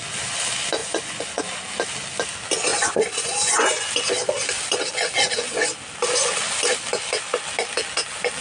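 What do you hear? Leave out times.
Eggs sizzling as they fry in oil in a steel kadai, with a metal spatula repeatedly scraping and tapping the pan to scramble them.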